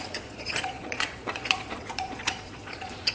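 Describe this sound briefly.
A person eating rice from a stainless steel bowl with chopsticks, close up: the chopsticks click and scrape against the metal rim while he chews. Several louder slurps come as food is sucked in from the bowl's edge.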